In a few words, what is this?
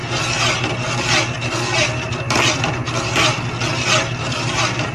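stirring ladle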